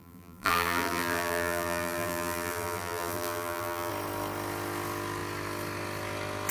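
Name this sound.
coffee machine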